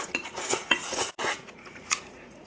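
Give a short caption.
A wooden spoon and chopsticks scraping and knocking against a ceramic plate as the last rice is gathered up, in many short, irregular clinks and scrapes, with chewing in between.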